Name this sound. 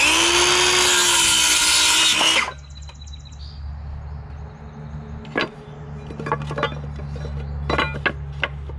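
circular saw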